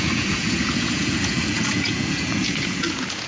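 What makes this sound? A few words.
gas stove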